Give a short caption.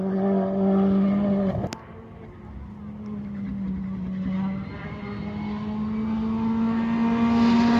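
Rally car engines at speed on a special stage. One car goes away, its engine note holding steady after having dropped as it passed.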